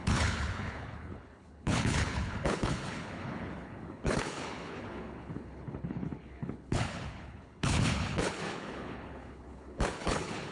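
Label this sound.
fireworks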